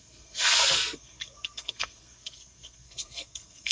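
Blue painter's tape ripped off the roll in one short burst about half a second in, followed by a few faint clicks and taps as the tape and roll are handled.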